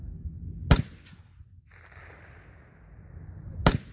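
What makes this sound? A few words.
rifle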